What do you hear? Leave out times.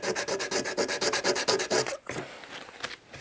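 120-grit sandpaper rubbed by hand over a carved wood surface in rapid short strokes, working sanding dust into wet super glue to fill a crack.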